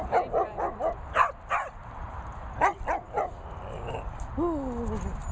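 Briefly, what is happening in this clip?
Dogs barking in quick bursts of short yips and barks.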